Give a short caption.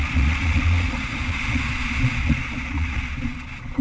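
Wind buffeting the microphone and sea water rushing and splashing around a sailing yacht pitching through rough seas.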